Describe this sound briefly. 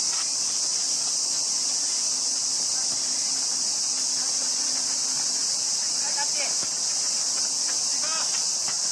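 Loud, steady, high-pitched drone of a summer insect chorus, unbroken throughout.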